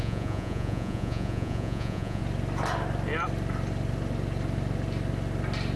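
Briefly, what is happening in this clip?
An engine running steadily, a low even drone, with a few short sharp knocks of metal work on a steel gate.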